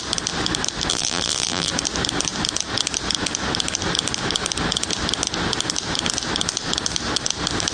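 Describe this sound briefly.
Fingers and nails tapping rapidly on a cell phone in a hard case, held right at a binaural microphone.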